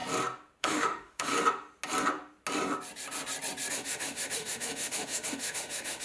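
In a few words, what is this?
hand sanding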